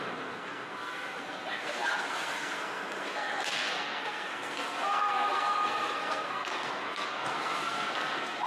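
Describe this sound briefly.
Ice hockey game sounds in a rink.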